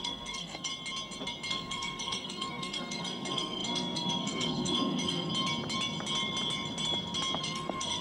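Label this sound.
school bell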